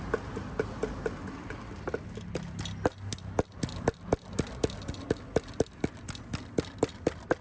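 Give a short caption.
Pestle pounding papaya salad in a mortar.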